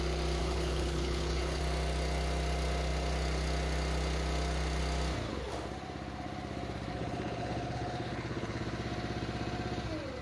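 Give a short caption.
Small gas engine of a NorthStar 37-ton log splitter running.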